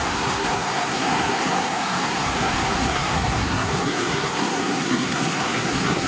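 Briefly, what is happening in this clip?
Steady rush of river water running over rocks, an even hiss without breaks.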